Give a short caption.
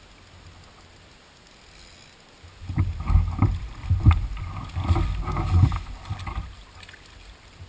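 Water sloshing and splashing around a Hobie kayak.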